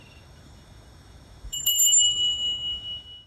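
A small meditation bell struck once, ringing with a clear high tone that fades over about a second and a half before cutting off suddenly. A bird chirps briefly at the start.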